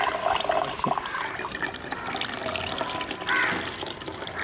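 Sol kadhi, a thin kokum and coconut-milk drink, poured in a stream into a glass tumbler, with a trickling, splashing sound. Crows caw in the background.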